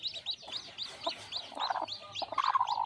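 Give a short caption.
Broody hen clucking in repeated bursts while sitting on her eggs and newly hatched chicks, with a steady high, rapid chirping throughout.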